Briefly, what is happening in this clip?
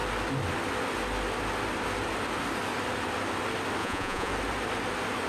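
Steady whooshing hiss of an electric fan running.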